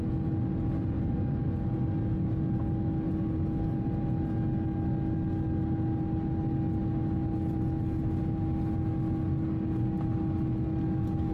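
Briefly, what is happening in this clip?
Boeing 787-9 jet engines at takeoff thrust during the takeoff roll, heard from inside the cabin.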